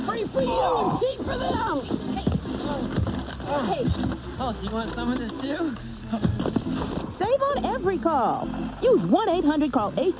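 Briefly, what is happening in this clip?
Human voices making wordless vocal sounds throughout, their pitch sweeping up and down in arcs.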